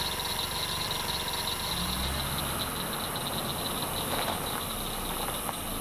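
Night insects chirping in a fast, steady trill, with a low rumble underneath that fades about halfway through.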